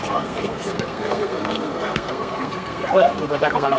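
Men's voices chattering and calling out across an open football pitch, one voice louder about three seconds in, with a few short sharp knocks.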